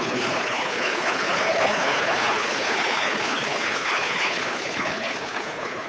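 Audience applauding in a large, echoing auditorium, steady and easing off slightly toward the end.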